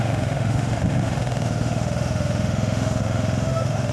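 Tractor engine running steadily with a fast, even putter.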